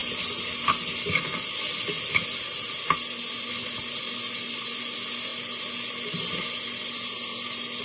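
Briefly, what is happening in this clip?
Beef chunks searing in hot fat in an enameled cast-iron Dutch oven: a steady sizzle with scattered pops and the clicks of metal tongs against the pot.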